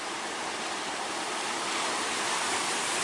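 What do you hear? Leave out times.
Heavy ocean surf.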